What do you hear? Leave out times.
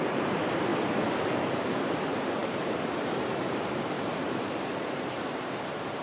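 Ocean surf on a sandy beach.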